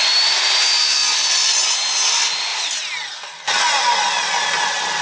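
Ryobi miter saw running up to a steady high whine and cutting the end off a short piece of wood, then winding down with a falling whine about two and a half seconds in. After a sudden jump in level, the blade is heard still coasting down.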